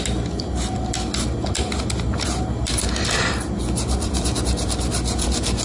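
Microfiber cloth rubbing loosened rust off the wet metal truck and wheel of a postwar Lionel tank-car frame, with faint rustling and many small scattered clicks of the metal parts.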